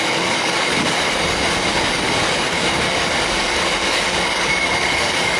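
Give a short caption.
Container freight train wagons rolling steadily past on the rails, a continuous loud run of wheel and wagon noise with a thin high ringing tone riding on it.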